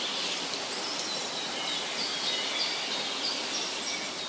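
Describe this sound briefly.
Birds chirping and singing faintly over a steady quiet outdoor hiss.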